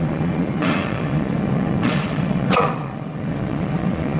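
A cast metal part handled at a bushing press fixture: three short knocks about a second apart, the last a louder metallic clink with a brief ring, over the steady hum of the machine.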